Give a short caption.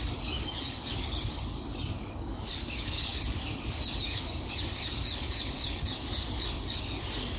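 Morning birdsong: many small bird calls throughout.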